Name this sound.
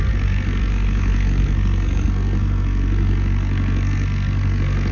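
tractor engine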